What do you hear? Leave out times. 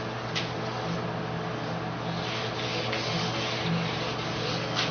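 Sandpaper rubbing by hand across a pickup's freshly painted door panel in steady back-and-forth strokes: color sanding Rust-Oleum paint to level out orange peel. A steady low hum runs underneath.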